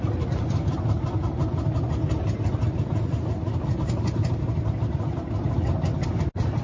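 A tractor engine running steadily, low and even, with the sound cutting out for an instant near the end.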